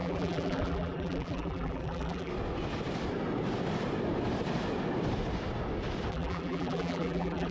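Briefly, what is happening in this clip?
Log train of empty timber wagons hauled by Class 37 diesel locomotives running through at speed.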